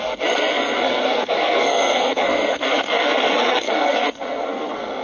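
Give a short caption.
Shortwave static and hiss from a small portable radio's speaker as its tuning knob is turned across the band.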